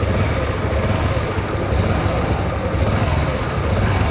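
Honda Super Cub 110's 109 cc air-cooled, fuel-injected four-stroke single-cylinder engine idling steadily, running smooth and even.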